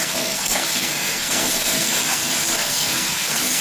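Okra pieces frying in hot mustard oil in a steel kadai, a steady sizzle.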